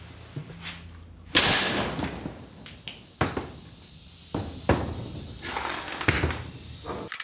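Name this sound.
tire bead seater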